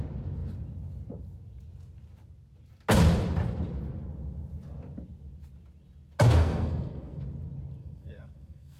throwing stuff in dumpster sounds like gunshots
I tossed some stuff in an empty dumpster-- it echoed and sounded like gunshots